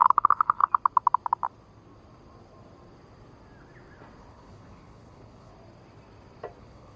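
Female zebra dove (perkutut) call, the 'ngerot' lure call: a loud first note followed by a rapid run of about a dozen short cooing pulses, lasting about a second and a half.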